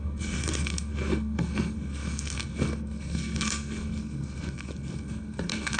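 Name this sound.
slime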